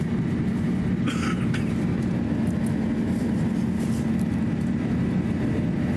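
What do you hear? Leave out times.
Airbus A350-900 cabin noise in flight: the steady deep roar of airflow and the Rolls-Royce Trent XWB engines heard from a window seat by the wing, with faint steady hums.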